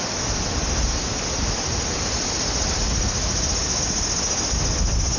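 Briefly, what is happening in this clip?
Wind buffeting the microphone over a steady outdoor city noise bed with a constant high hiss.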